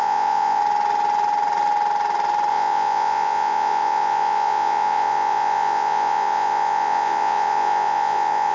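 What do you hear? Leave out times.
Belt-driven air compressor starting up and running steadily, its pump newly bolted to a quarter-inch steel mounting plate to stop it bouncing. A steady loud whine over the running noise.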